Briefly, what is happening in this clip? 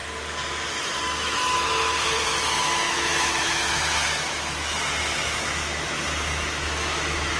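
Electric multiple unit passing close by on the next track.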